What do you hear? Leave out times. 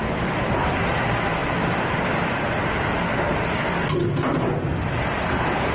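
Commercial rack conveyor dishwasher running: a loud, steady noise of pumps and water spray with a low drone underneath.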